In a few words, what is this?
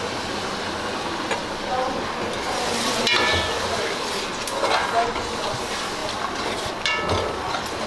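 stirring spoon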